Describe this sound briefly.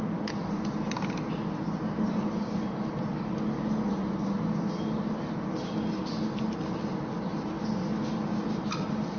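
Steady mechanical hum of running machinery, with a few sharp clicks as a screwdriver tightens the cover onto an electric motor's terminal box.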